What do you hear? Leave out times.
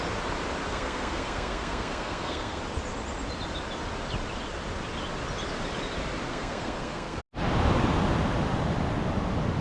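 Steady rushing outdoor noise with no clear pitch.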